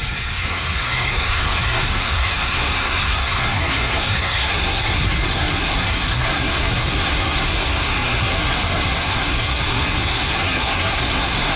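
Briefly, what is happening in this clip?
Antique Milwaukee electric drill starting up.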